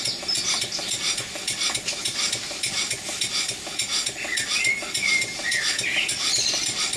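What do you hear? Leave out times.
Stuart James Coombes model table engine running on compressed air.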